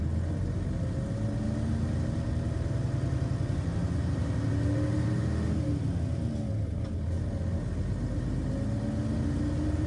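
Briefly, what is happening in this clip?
Diesel engine of a Nissan Diesel KC-UA460 city bus pulling through its gears.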